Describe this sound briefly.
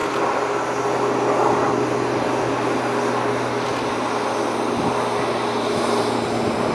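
Super Puma-type military helicopter in flight.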